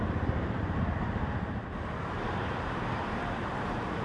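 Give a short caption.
Steady urban traffic noise of passing vehicles.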